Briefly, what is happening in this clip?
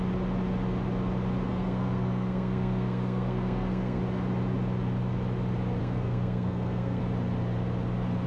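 Ikarus C42 light aircraft's engine and propeller running steadily at climb power, heard from inside the cockpit as a constant, even drone that does not change in pitch.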